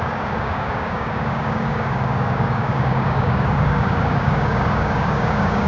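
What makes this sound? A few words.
traffic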